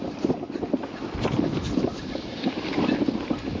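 Titanium adventure bike rolling fast down a rough gravel track: tyres crunching over loose stones, with many small clicks and knocks from the gravel and the loaded bike.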